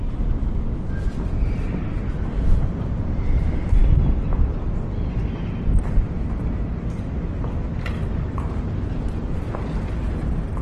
amsterdam, 2009, canal ambience, invisisci